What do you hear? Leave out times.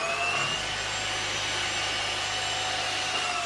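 Okuma LB-15 CNC lathe running with a steady mechanical hum.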